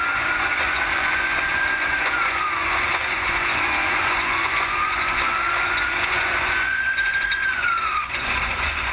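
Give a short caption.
Off-road race truck's engine under hard throttle.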